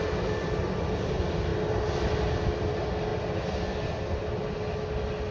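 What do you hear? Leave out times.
Airbus A321 turbofan engines at low taxi power: a steady whine with a few held tones over a broad rushing hiss.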